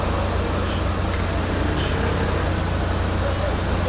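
Steady low rumble of running engines with a hiss of noise over it, and faint voices in the background.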